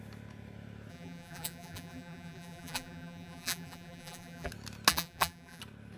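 Small plastic clicks and handling noises as an AA battery is pushed into the battery compartment of a Sony WM-FX425 cassette Walkman, with two sharper clicks about five seconds in.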